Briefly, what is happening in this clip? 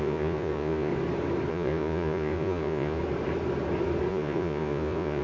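New Flyer C40LF transit bus's John Deere natural gas engine idling steadily while the bus stands still, heard from inside the passenger cabin.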